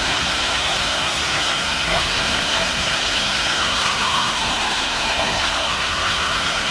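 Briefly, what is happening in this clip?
Steady hiss of background noise with a faint siren-like tone wailing slowly over it.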